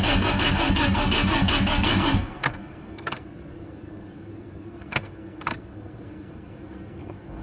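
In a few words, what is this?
car engine starter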